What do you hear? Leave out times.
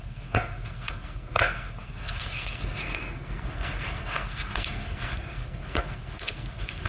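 Steel screwdriver tip prying and scraping inside a Toyota seat belt buckle clamped in a vise, working behind the buckle's metal plate to open it. A dozen or so irregular sharp clicks and ticks of metal on plastic and metal.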